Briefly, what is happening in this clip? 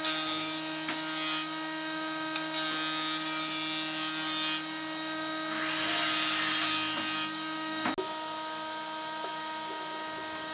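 Jointer running with a steady motor hum, broken by repeated stretches of hissy cutting noise as a solid wood beam is pushed across the cutterhead pass after pass.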